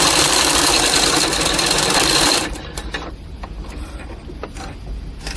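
Electric home sewing machine stitching at a steady speed, its rapid even clatter stopping abruptly about two and a half seconds in as the seam is finished. A few faint clicks follow.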